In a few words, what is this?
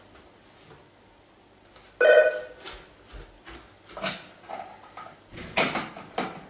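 door buzzer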